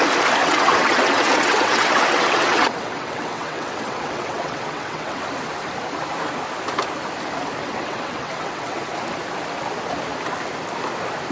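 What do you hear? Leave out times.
Steady rushing of a flowing stream.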